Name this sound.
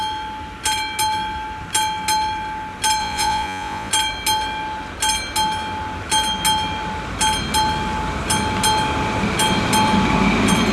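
crossing bell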